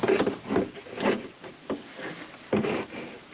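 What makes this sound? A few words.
handling parts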